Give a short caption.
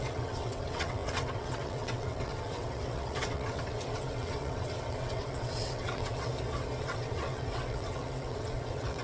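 Diced bacon sizzling in its own fat in a pot, with scattered small crackles and pops as it browns and renders. A wooden spatula stirs and scrapes the pan, and a steady low hum runs underneath.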